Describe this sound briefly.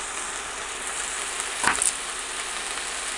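Chicken pieces frying in olive oil in a pan, a steady sizzle, with the sharp knock of a knife on a wooden cutting board as garlic cloves are sliced.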